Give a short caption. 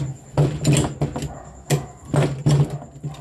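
Long-handled hand rivet tool (lever pop-rivet pliers) worked stroke after stroke to pull a blind rivet into sheet steel: a string of irregular sharp metallic clicks and clacks from the jaws and handles.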